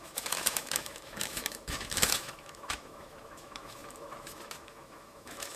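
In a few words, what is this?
paper bag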